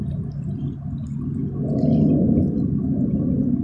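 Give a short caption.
Distant roar of Alpha Jets' Larzac turbofan engines, a low rumble that swells and fades several times as the jets pass.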